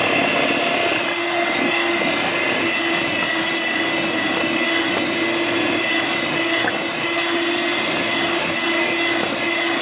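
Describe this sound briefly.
Electric hand mixer running steadily at speed, its beaters whipping chilled cream and condensed milk in a stainless steel bowl, with an even motor whine.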